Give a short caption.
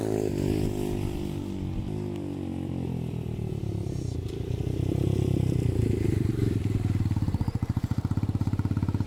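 A 2020 Boom Vader's small air-cooled single-cylinder four-stroke engine runs and revs on a test ride. It rises and falls in pitch as the bike rides away down the drive and comes back. The Mikuni VM22 carburettor has just been rejetted with a 100 main jet.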